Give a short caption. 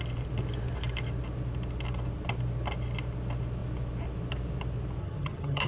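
Light, scattered plastic clicks and taps of fingers working cable connectors loose from a computer motherboard.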